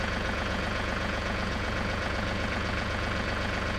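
John Deere 2038R compact tractor's three-cylinder diesel engine running steadily.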